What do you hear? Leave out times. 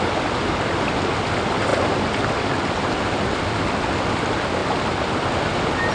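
Steady rush of flowing river water from the Fall River, a small river, with a couple of faint short high chirps.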